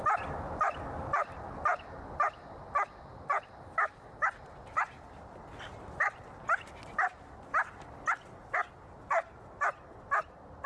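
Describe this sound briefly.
Six-month-old puppy barking at a bite roll in protection training.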